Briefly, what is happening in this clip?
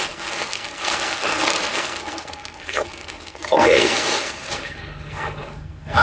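Handling noise: rustling as leather boots and their packing are moved about.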